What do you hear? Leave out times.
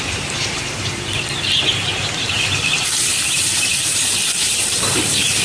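Chopped onion, capsicum and carrot being stir-fried in oil in a nonstick wok.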